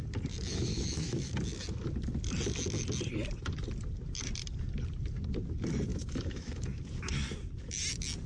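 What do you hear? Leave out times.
Wind rumbling on the microphone over water and a kayak hull, with repeated bursts of a fishing reel's mechanism clicking and whirring as a fish is played on the rod.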